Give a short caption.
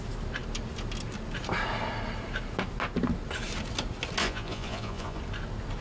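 Scattered metallic clicks and knocks from hands working a steel PC case and its power supply loose.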